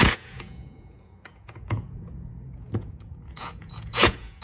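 Cordless power driver run in short bursts to tighten the clutch mounting bolts into a trimmer's flywheel: one burst near the start and two near the end, with light metal clicks between.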